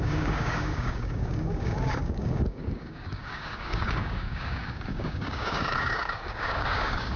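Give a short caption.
Wind buffeting a helmet-mounted action camera's microphone during a ski run, mixed with skis sliding and scraping over hard-packed snow.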